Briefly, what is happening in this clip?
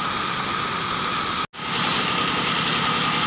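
Band saw running steadily with a constant whine, its blade cutting through short blocks of wood.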